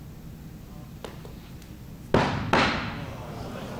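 Two big axes striking wooden throwing-target boards: two sharp thuds about a third of a second apart, the first the louder, each with a short ringing tail.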